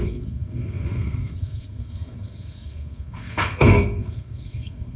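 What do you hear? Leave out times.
Sharp knocks of a hammer or mallet striking a Buell XB9 motorcycle engine's cylinder head to break it loose from the cylinder.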